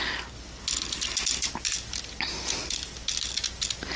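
Typing on a computer keyboard: a quick, irregular run of key clicks starting about a second in.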